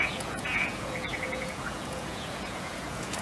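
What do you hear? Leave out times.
Frogs calling faintly from a stream: short rattling croaks repeated several times, with an occasional high bird chirp.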